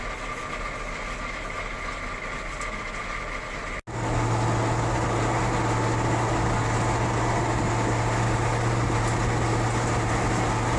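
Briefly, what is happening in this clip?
Ural truck's engine running steadily under way, with a strong low drone and rattle from its open passenger body.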